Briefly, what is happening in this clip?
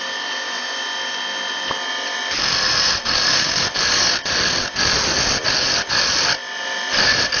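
A large hardwood cylinder spinning on a wood lathe while a hand tool is held against it, cutting or scraping the surface: a loud, rapid rattling scrape.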